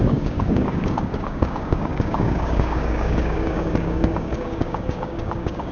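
A horse's hooves striking asphalt in a quick, even clip-clop rhythm as it goes at a brisk gait. A motor vehicle's engine rumbles past in the middle.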